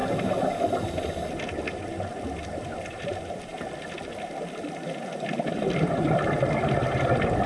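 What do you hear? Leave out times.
Underwater ambience picked up by a submerged camera: a muffled, low rush of water and scuba divers' exhaled bubbles with faint crackling throughout.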